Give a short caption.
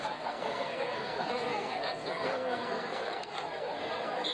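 Crowd of spectators talking over one another: a steady, dense babble of many voices.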